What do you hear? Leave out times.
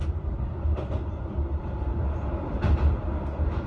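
Diesel railcar heard from its front end while running: a steady low engine drone with wheel and rail rumble and scattered clicks as the wheels pass over rail joints.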